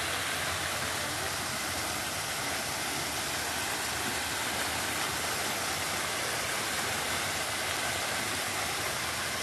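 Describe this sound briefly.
Fountain jets spraying and splashing into a stone basin.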